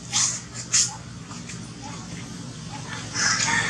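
A rooster crowing, starting about three seconds in, preceded by two short sharp noises near the start, over a low steady hum.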